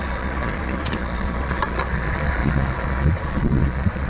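Cooked lobster shell cracking and crackling as it is pulled apart by hand, with a few sharp snaps about two seconds in, over a steady low hum.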